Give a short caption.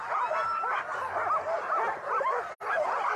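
Many harnessed Alaskan husky sled dogs barking at once, a continuous din of short, overlapping high calls. The dogs are excited and eager to run, waiting at a race start line.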